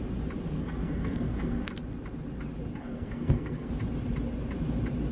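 Diesel engine of a 2020 Freightliner Cascadia semi-truck running, a steady low rumble heard inside the cab, with light clicks and rattles. A sharp double click comes about one and a half seconds in, and a thump about three seconds in.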